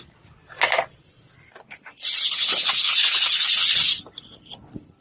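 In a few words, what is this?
brush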